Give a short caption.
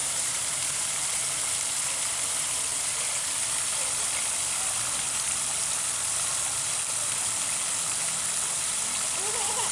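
Fountain jets splashing steadily into a stone basin, a constant rushing of water. A few faint, brief voice sounds rise over it now and then.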